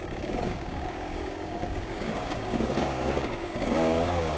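Kawasaki KX250 dirt bike engine running under throttle on a rocky descent, blipped up and down. Its pitch rises and falls several times in the second half.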